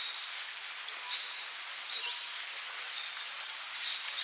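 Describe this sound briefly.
Steady high-pitched insect trilling from crickets or similar insects, with short, high bird chirps and calls breaking in about half a dozen times.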